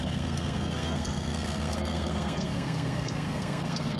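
Scooter engine running and pulling as it speeds up, with wind and road noise, and a regular high tick of the turn signal about every 0.7 s.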